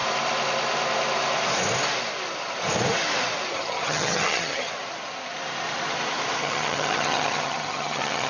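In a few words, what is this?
car engine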